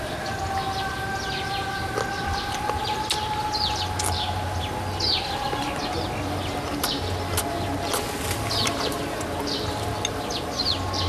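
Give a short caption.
Crisp bites and chewing of unripe green mango, with short clicks as the wedge is dipped and scraped in the sauce bowl.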